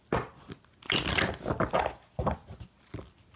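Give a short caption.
A deck of tarot cards being shuffled by hand: irregular slaps and clicks of the cards.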